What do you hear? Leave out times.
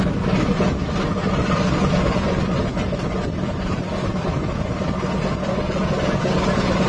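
Ship's engine droning steadily, a low hum that holds level throughout.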